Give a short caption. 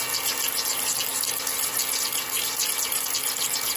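A 50 mm indexable insert drill (U-drill) running at about 400 RPM, steadily boring into solid 4140 steel on a large bed mill. Flood coolant is spraying and steel chips are breaking off in a fine crackle.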